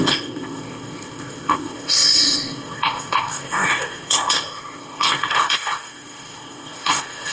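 Irregular metal clinks and knocks as a cutting disc is tightened down onto a bench grinder's arbor with its washer and nut, with one short ringing metallic ping about two seconds in.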